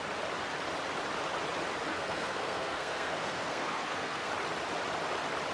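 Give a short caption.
Small mountain stream splashing over rocks in small cascades, a steady rush of running water.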